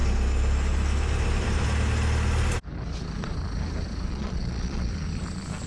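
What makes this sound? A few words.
truck engine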